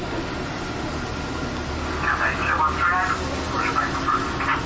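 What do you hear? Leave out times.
Steady low drone of a tour bus's engine heard from inside the cabin, with a faint steady tone running under it. Bursts of indistinct talk come and go over it.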